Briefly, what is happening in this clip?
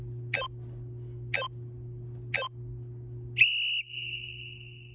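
Interval timer counting down.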